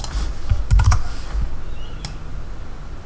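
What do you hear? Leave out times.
Computer keyboard and mouse clicks while a value is entered in software.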